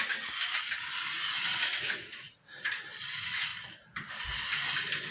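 Micro RC car's tiny electric motor and gears whirring as it drives over a stone tile floor, a high whir that cuts out briefly twice, about two and a half and four seconds in.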